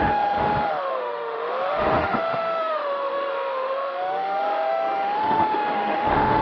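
FPV quadcopter's electric motors and propellers whining, several close tones gliding up and down together as the throttle changes. Bursts of wind rush on the microphone at the start, about two seconds in, and through the last two seconds.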